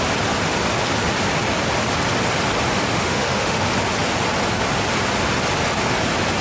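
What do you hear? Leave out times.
River rapids: white water rushing over and around rocks, a steady, unbroken rush.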